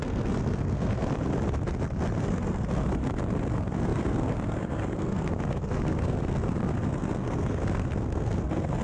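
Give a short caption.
Riding noise of an Indian Springfield motorcycle at steady road speed: wind rushing over the microphone over a low, even rumble of road and engine, unchanging throughout.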